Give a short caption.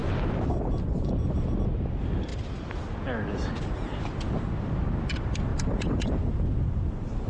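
Strong wind buffeting the microphone as a heavy, continuous low rumble, with surf washing behind it and brief voice-like fragments now and then.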